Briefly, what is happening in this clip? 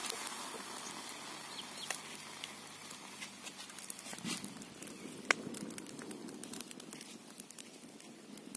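Soap and water sizzling in a black iron wok over a wood fire, with the burning sticks crackling and popping.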